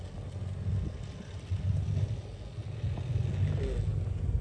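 Engines of distant Benelli TRK adventure motorcycles riding a dirt off-road practice course, a low rumble that rises and falls with the throttle.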